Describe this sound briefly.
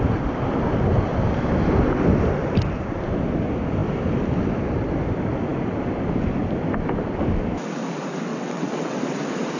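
Loud rushing of whitewater rapids close around a kayak running down a rocky river, with water and wind buffeting the microphone.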